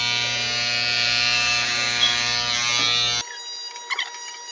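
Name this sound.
hair clippers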